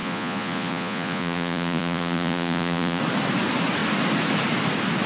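Ocean surf breaking and washing up a sandy beach: a steady rushing noise that swells a little in the middle.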